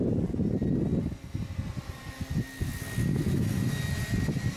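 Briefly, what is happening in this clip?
Gaui Hurricane 550 electric RC helicopter in flight.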